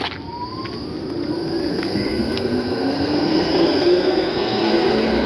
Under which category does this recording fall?
Soundscapes > Urban